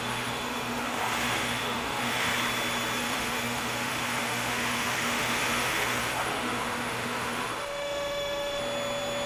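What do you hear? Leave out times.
Toshiba VC-PB9 canister vacuum cleaner running steadily as its nozzle sucks up cut hair from a hard floor.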